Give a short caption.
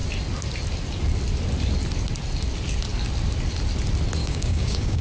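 Steady rain: a continuous hiss of falling rain over a low rumble, with scattered sharp drop ticks.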